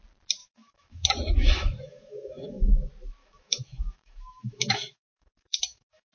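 Computer mouse clicking several times, short sharp clicks spread a second or so apart. There are also two louder low, dull rumbles or bumps about one and three seconds in.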